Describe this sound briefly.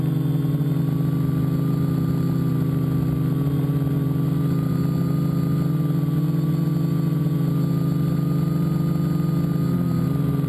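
Multicopter's electric motors and propellers spinning, heard up close from a camera mounted on the craft. It makes a loud, steady buzzing drone of several pitches together, which shifts slightly now and then.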